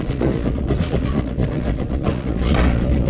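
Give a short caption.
A drawing tool rubbing across paper as a picture is coloured in.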